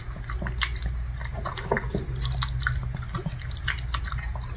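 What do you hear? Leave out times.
A dog chewing and munching a fruit salad of apple bits in yogurt: faint, irregular crunchy and wet clicks, continuing throughout.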